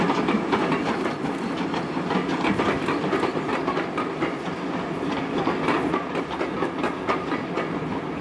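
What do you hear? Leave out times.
Two steam locomotives double-heading a passenger train, GWR prairie tank 4566 leading a 4-6-0 tender engine, their exhaust beats chuffing rapidly over wheel noise on the rails.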